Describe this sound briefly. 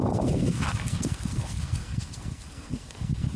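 Belgian Tervuren dogs close to the microphone, breathing and moving about.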